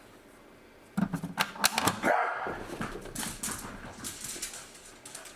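Corgi barking excitedly a few times, starting about a second in, followed by a quick patter of running footsteps that fades away.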